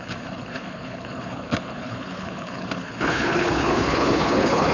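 Old Jeep 4x4's engine running steadily, heard from the jeep on a rough dirt track; about three seconds in it becomes louder and closer.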